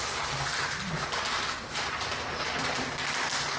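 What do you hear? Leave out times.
Large sheets of paper rustling and crinkling as they are lifted, folded and pressed flat by hand into a giant paper airplane.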